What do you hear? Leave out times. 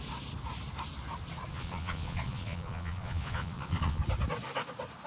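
Pit bull-type dog panting in quick, short breaths over a low rumble on the microphone.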